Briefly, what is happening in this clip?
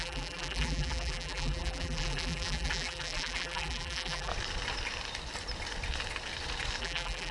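Bicycle rolling along a gravel path, its tyres making a steady rumble with wind noise on the mounted camera's microphone.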